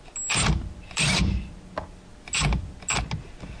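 Cordless impact driver running a steering column nut down in about four short bursts, tightening it onto the splines through a short hub.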